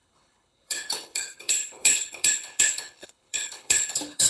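Metal spoon stirring in a glass jar, clinking against the glass about four times a second. The clinking starts about a second in and pauses briefly around three seconds in.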